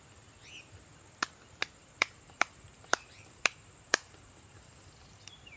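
A series of seven sharp knocks, about two a second, over a steady high insect whine, with a few short bird chirps.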